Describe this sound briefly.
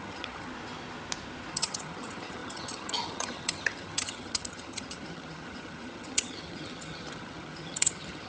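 Chopped walnut pieces dropped into banana cake batter in a mixing bowl: scattered small, sharp clicks and ticks over a steady low hiss.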